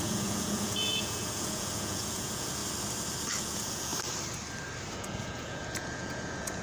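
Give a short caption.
Car engine and road noise heard from inside the moving car's cabin.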